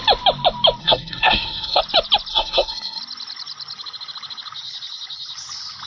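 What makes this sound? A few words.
wok sizzling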